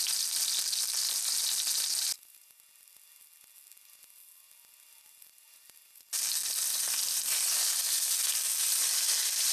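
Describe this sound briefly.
Beef steak sizzling in hot oil in a frying pan.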